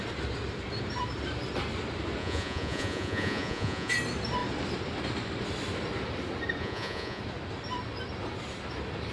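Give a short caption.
Freight cars (tank cars and covered hoppers) rolling past with a steady rumble of wheels on rail. Irregular clicks sound as the wheels cross rail joints.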